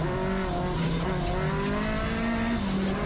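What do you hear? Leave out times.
Rally car engine being driven hard: the engine note climbs and drops repeatedly through the gears.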